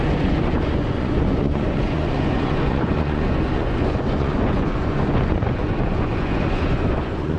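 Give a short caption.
Can-Am Ryker three-wheeled motorcycle running steadily on the move, its engine note mixed with heavy wind buffeting on the microphone.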